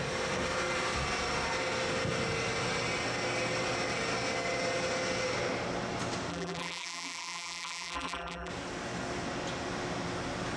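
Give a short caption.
Haas VF-2 CNC vertical machining center running under power: a steady whir with several whining tones.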